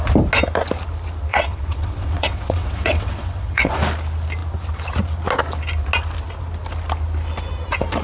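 A metal spoon knocking and clinking against a metal pot at irregular intervals as raw fish pieces are stirred into a thick spice marinade, with about a dozen sharp clicks.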